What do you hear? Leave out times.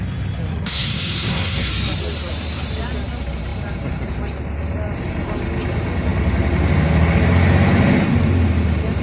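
City bus engine running inside the passenger cabin.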